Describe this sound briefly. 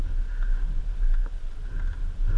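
Dirt bike engine idling with a steady low, uneven rumble, with a few light clicks.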